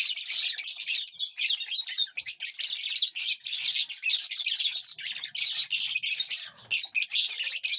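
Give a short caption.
A flock of lovebirds chattering: a dense, unbroken mass of high, shrill chirps and twitters.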